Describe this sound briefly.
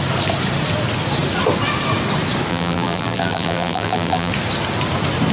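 Steady patter of rain.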